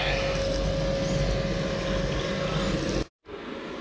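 A machine running steadily with a constant hum over a low rumble, stopping abruptly just past three seconds in.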